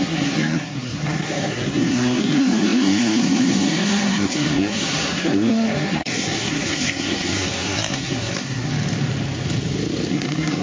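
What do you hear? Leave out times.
Motocross bike engines revving hard, their pitch climbing and dropping over and over as the throttle opens and shuts. At times more than one bike is heard at once.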